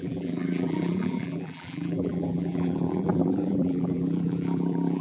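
Small motorcycle engine of a homemade trail bike running as it rides along a dirt track. The engine note dips briefly about two seconds in, then picks up again.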